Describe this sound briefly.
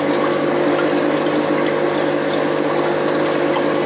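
Aquarium filter running: steady trickling, splashing water over a constant low hum.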